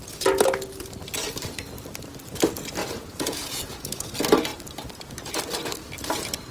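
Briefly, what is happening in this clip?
Metal tongs knocking against a steel BBQ grill tray and clinking pieces of charred wood and charcoal as they are turned and lifted.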